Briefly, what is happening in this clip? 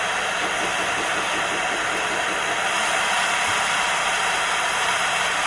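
LPG can torch hissing steadily as its flame heats the copper U-bends of a window AC coil, brazing over refrigerant leaks.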